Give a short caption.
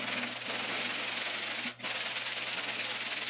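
Hand sanding with a sanding block over fibreglass body filler on a steel car door.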